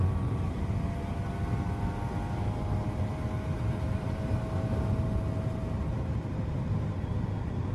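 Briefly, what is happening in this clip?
Cagiva Mito 125 single-cylinder two-stroke engine under way with heavy wind rush, its pitch drifting slowly.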